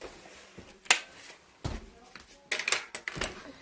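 Scattered clicks, knocks and rubbing from a phone being handled close to its own microphone, with a few sharper knocks about a second in and again between two and three and a half seconds.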